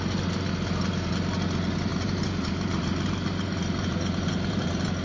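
Custom multi-cylinder moped engine running steadily at a fast idle, loud and unbroken, with an even rapid pulsing.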